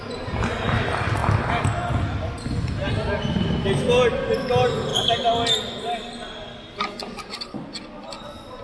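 Basketballs bouncing on a hardwood court, with people's voices chattering in the background; sharp bounces stand out near the end.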